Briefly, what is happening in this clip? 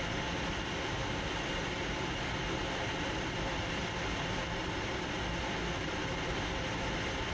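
Fouga Magister jet trainer in flight, heard from inside the closed cockpit: the steady whine of its twin Turbomeca Marboré turbojets mixed with rushing airflow, with a few steady tones held throughout.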